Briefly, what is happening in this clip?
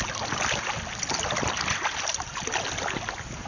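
Sea kayak paddling on calm water.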